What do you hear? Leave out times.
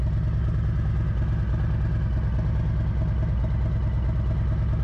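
2020 Harley-Davidson Road Glide's V-twin engine idling steadily on its first run after an oil filter relocation and oil cooler install.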